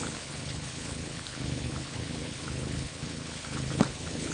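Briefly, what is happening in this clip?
A cat purring faintly.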